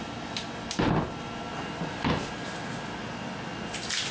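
Shower wall panel knocking against the wall as it is set and pressed into place, two thumps, about a second in and just past two seconds in.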